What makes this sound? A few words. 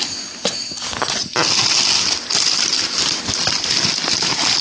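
plastic bag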